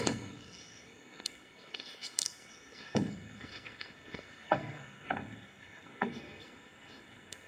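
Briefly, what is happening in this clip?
Scattered knocks and thumps of a small flat-bottomed boat being pushed off the riverbank with a long bamboo pole.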